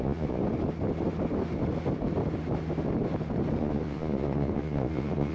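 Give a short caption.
Motorcycle cruising at a steady speed: the engine runs evenly under heavy, steady wind noise on the microphone.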